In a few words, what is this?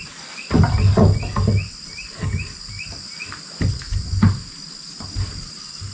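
mallet and chisel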